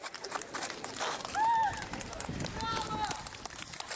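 Open-air murmur of people's voices with scattered light clicks, broken by two short, high-pitched vocal calls, the first of them the loudest.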